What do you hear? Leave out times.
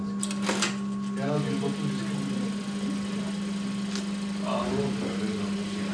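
Industrial lockstitch sewing machine stitching a fabric face mask, over a steady hum.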